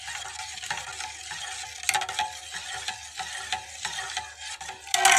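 Metal ladle scraping and knocking around the inside of a stainless-steel pot of heating buttermilk, the pot ringing faintly under each stroke, with a louder grating scrape near the end. The buttermilk is kept stirred until it boils so that it does not split.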